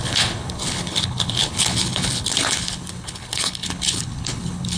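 Clear plastic wrap and tape being peeled and torn off a small jar, with irregular crinkling and crackling.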